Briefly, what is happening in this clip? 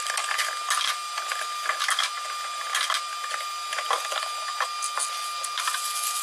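Tissue paper and cardboard being handled while wrapping ceramic bowls: rustling and crinkling with frequent small clicks and taps. A faint steady whine runs underneath.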